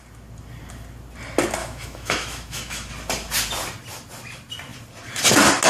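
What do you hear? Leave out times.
Skateboard on a concrete floor.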